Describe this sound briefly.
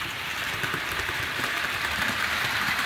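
HO scale model trains running on the layout.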